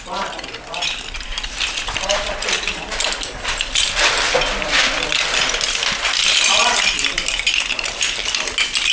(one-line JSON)
{"title": "Guangming Rd., Fangyuan Township - Oyster Shell", "date": "2014-03-08 16:42:00", "description": "Oyster Shell, in the Small village, Children's sound, Traffic Sound\nZoom H6 MS+ Rode NT4, Best with Headphone( SoundMap20140308- 5 )", "latitude": "23.93", "longitude": "120.32", "altitude": "5", "timezone": "Asia/Taipei"}